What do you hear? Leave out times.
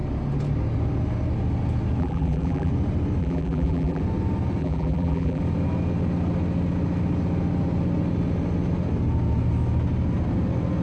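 Volvo B7TL bus's six-cylinder diesel engine running under way, heard from inside the lower deck. The engine note steps in pitch a couple of times, with a faint rising whine over the low engine hum.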